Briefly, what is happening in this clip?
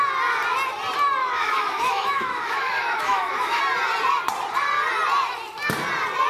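Crowd of schoolchildren shouting and cheering without pause, with a few sharp knocks of weapons striking wooden shields in a sparring bout.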